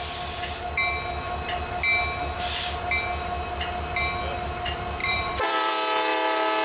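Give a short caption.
Diesel freight locomotive sounding its multi-chime air horn for a grade crossing.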